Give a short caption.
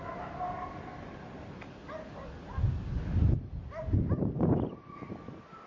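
Dogs barking and yipping in short repeated calls.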